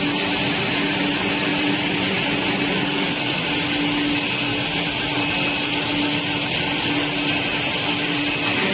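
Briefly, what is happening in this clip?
Cast stretch film extrusion line running: a steady machine noise with a constant low hum and a constant high whine.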